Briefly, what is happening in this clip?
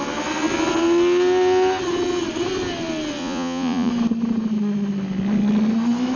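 Superbike engine heard onboard, revving up under acceleration and falling off into corners. The note climbs and sinks over and over, with several abrupt drops in pitch at gear changes.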